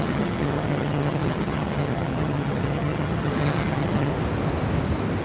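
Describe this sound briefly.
An insect stridulating: a steady, high-pitched train of rapid even pulses, with a few short rising chirps now and then.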